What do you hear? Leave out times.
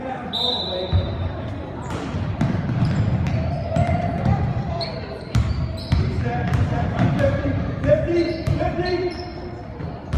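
Basketball bouncing on a hardwood gym floor during play, with players' and spectators' voices echoing in the hall.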